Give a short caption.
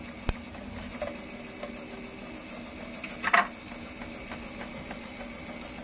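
Prusa i3 MK3S 3D printer running a PETG print: the stepper motors and fans whirr in a quick, even pulse as the print head moves back and forth.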